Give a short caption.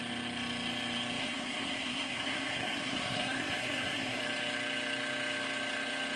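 Tormach CNC milling machine cutting the steel handle of a Howa rifle bolt: a steady spindle whine with a grinding cutting noise.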